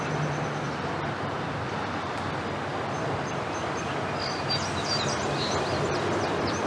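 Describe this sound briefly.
Norfolk Southern freight train rumbling in the distance, a steady noise. Birds chirp over it.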